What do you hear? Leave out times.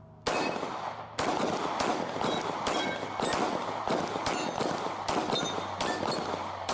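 Pistol fired rapidly at steel targets.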